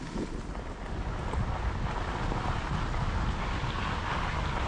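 Wind rushing over the microphone of a camera on a moving e-bike, rising over the first two seconds and then holding steady.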